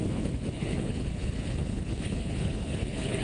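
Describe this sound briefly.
Motorcycle riding along at road speed: the engine running under a steady, dense rush of wind on the microphone.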